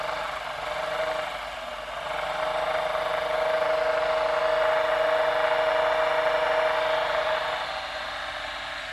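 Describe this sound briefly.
Homemade DC motor built from screws, running on a 12 V battery.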